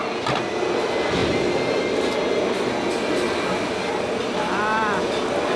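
Steady rushing background noise with a few light clicks near the start.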